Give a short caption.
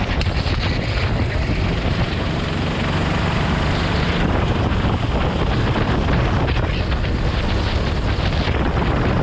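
Sodi RT8 rental kart's 390 cc single-cylinder four-stroke engine running under load, heard from the driver's seat, with heavy wind noise on the microphone.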